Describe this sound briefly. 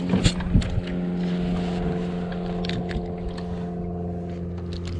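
Bow-mounted electric trolling motor running with a steady, even hum.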